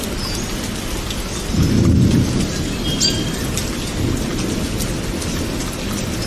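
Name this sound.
buffalo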